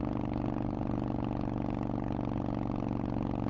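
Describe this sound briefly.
Harley-Davidson Forty-Eight's air-cooled 1200 cc V-twin running through a Vance & Hines aftermarket exhaust, holding one steady engine speed with no revving. The exhaust note is loud and even, with an unchanging pitch.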